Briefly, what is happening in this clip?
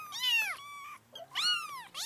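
Several young kittens meowing over and over: a steady run of short, high-pitched mews, often overlapping as more than one calls at once.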